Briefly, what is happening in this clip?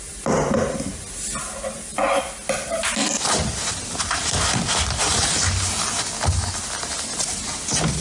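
Kitchenware and utensils being handled during food preparation.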